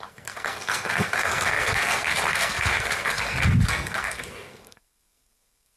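Audience applause in a lecture hall. It starts about half a second in, holds steady, then fades and stops suddenly about five seconds in, with a brief low sound near the four-second mark.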